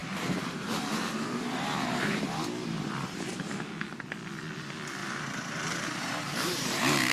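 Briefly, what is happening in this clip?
Several motocross bikes riding a dirt track, their engines revving up and falling off through the corners.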